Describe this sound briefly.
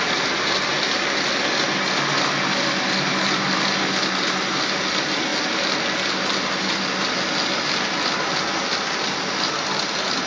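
A Graham Farish N gauge Class 20 model locomotive hauls a long train of tank wagons around the track, making a steady rolling hiss of small wheels on the rails.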